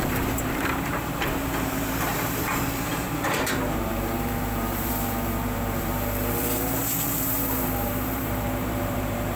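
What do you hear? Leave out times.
Hitachi long-reach excavator's diesel engine running steadily under hydraulic load, its pitch shifting slightly as the arm works. Repeated metallic clanks and knocks come from the bucket and boom linkage as it digs and dumps.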